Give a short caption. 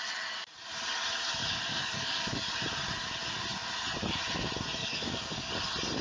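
LNER A3 Pacific steam locomotive Flying Scotsman moving slowly on the line, steam hissing steadily from its open cylinder drain cocks.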